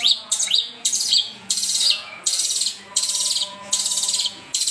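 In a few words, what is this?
shrike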